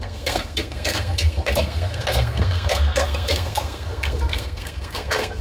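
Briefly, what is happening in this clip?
Large pig eating wet slop from a trough: a continuous run of quick wet smacks, slurps and chewing clicks.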